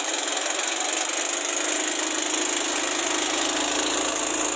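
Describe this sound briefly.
Swaraj Code 12 hp mini tractor running with its rear rotary weeder churning through dry soil: a steady noisy grinding of blades in dirt over the engine. It grows steadily louder.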